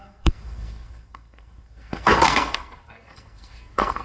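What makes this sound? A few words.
ball strike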